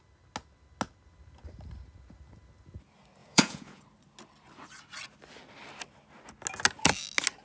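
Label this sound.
DVD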